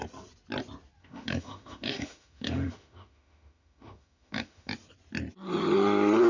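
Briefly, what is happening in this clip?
Wild boar grunting.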